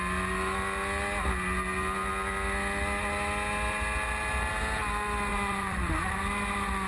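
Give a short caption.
1999 Yamaha R6's inline-four engine at racing speed on track, its pitch climbing under acceleration and falling off into corners, broken by several quick gear changes. Wind rumbles on the onboard camera's microphone underneath.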